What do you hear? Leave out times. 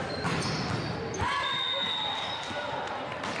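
Volleyball being struck and bouncing on a hardwood gym floor, with players' and spectators' voices echoing in the large hall.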